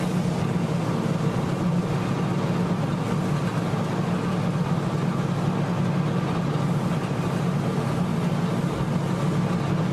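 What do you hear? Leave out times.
Marvel 8-MK-1 Series 8 Mark vertical band saw running with no workpiece, its motor and blade drive making a loud, even mechanical hum.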